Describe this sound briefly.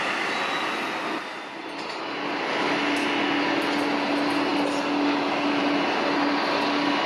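Steady jet-engine noise of a Boeing 777-200 rolling out along the runway after landing.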